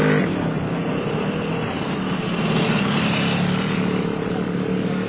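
Motocross motorcycles racing off the start: one strong engine note wavers and holds for about a second, then many engines blend into a dense, steady drone.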